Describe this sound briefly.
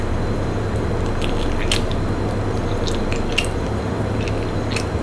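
Close-miked chewing of a marshmallow gummy bear: wet mouth and tongue sounds with small, sharp clicks at irregular intervals, over a steady low hum.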